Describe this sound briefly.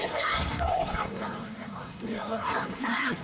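Children's voices shouting and squealing as they play in a pool.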